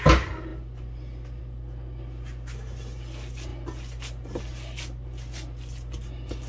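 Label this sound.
hands kneading meat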